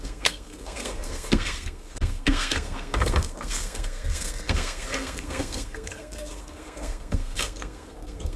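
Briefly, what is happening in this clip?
Close-miked eating sounds: wet chewing and lip-smacking on handfuls of rice and meat eaten by hand, with fingers squishing and mixing rice on the tray, many irregular smacks and clicks over a faint steady hum.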